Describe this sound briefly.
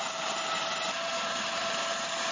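Eurocopter AS365 N2 Dauphin helicopter running on the ground with its twin turboshaft engines up to speed and the rotors turning.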